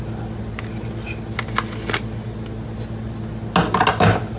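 Handling clicks from a Taurus G2C 9mm pistol as its magazine is taken out. A few faint clicks come first, then a quick run of sharp clicks and knocks about four seconds in.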